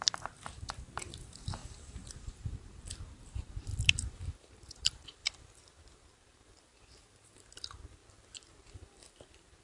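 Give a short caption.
Someone chewing crunchy food close to the microphone.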